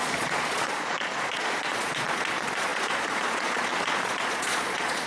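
Congregation applauding, swelling over the first half-second and then holding steady, with many single claps standing out.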